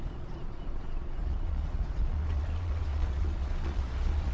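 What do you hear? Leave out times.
Motor cruiser's Volvo Penta inboard engine running steadily under way.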